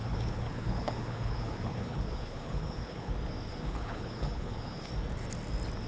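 Night insects chirping: a thin high-pitched chirp pulsing roughly once a second over a steady background hiss.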